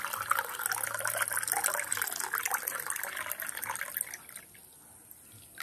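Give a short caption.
Rubbing alcohol being poured into a glass jar, splashing as the jar fills.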